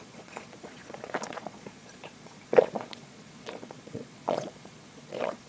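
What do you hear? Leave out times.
Close-miked mouth sounds.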